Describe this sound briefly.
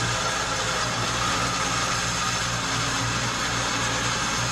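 John Deere 6310 tractor's diesel engine running steadily under load, pulling a 6 m Scan roller, heard from inside the cab as a constant low drone.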